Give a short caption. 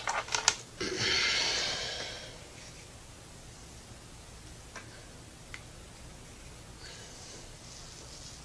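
A cluster of light clicks and taps from small objects being handled.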